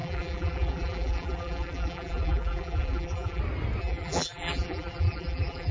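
Driver striking a golf ball off the tee: a single sharp crack about four seconds in, with a faint echo just after.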